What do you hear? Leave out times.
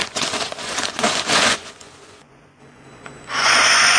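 Lego Technic tracked vehicle running: small electric motors whining, the whine wavering in pitch, over the clatter of plastic gears and track links.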